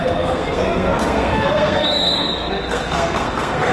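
Many people talking indistinctly in a large, echoing gymnasium, with a few thumps and a brief high squeak about two seconds in.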